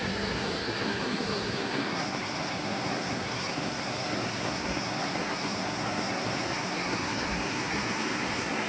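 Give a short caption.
Mountain river rushing, a steady, unbroken water noise.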